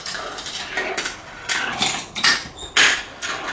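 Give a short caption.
Steel marbles rolling along GraviTrax plastic rails and dropping through plastic track tiles: a stream of irregular clicks and clacks.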